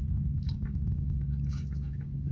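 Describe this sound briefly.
A dog panting quickly close to the microphone, over a steady low hum.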